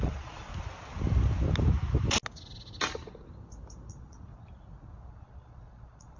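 Wind rumbling on the microphone, with two sharp clicks of a golf club striking balls. It cuts off suddenly to a quieter stretch with another click and faint, high bird chirps.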